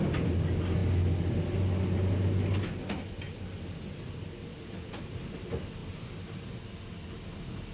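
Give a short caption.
Heritage streetcar heard from on board, running along its track: motor hum and wheel noise with clicks and rattles.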